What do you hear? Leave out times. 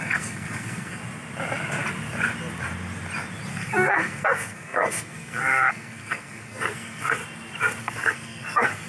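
Dog growling steadily while gripping a bite sleeve during protection work.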